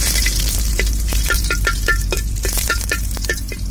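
Dried red chillies sizzling in hot oil in an iron kadai. About a second in, a metal slotted spoon starts stirring them, clinking rapidly against the pan.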